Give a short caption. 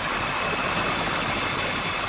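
Helicopter in flight heard from inside the cabin: a steady rushing engine and rotor noise with a faint constant high whine over it.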